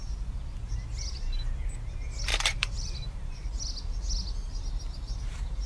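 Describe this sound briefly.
Small birds chirping in short, high calls over a steady low background hum, with a few brief rustles or knocks from handling.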